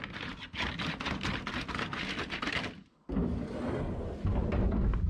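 A quick, dense run of clicks and crackles for about three seconds, then a sudden break, followed by a low rumbling noise with scattered knocks.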